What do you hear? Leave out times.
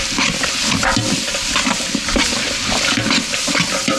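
Finely sliced shallots, garlic and onions sizzling as they fry in coconut oil in a large metal pot, stirred with a spatula that scrapes again and again against the pot.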